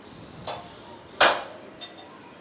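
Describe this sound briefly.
A series of sharp knocks or clicks.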